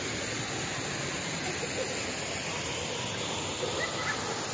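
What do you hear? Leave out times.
Steady rush of a rocky mountain stream and waterfall, an even hiss of falling and running water.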